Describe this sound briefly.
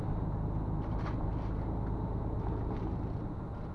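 Steady engine and road rumble inside a moving bus.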